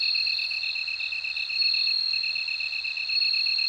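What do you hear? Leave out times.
Crickets singing, bell crickets among them.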